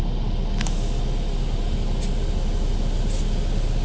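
Steady low rumble of an AC sleeper bus on the move, heard from inside the cabin, with a sharp click about a second in and two fainter ticks later.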